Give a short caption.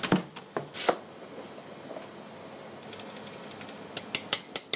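Kitchen work sounds: two sharp knocks.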